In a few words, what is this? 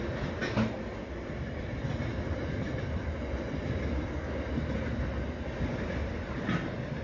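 freight train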